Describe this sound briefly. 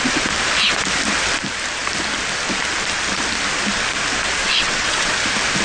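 Steady rain pattering on the forest and nest.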